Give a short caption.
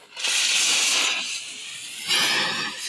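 Loud hissing in three surges.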